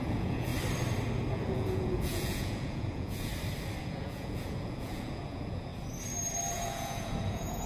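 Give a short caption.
Stockholm metro train running through an underground station.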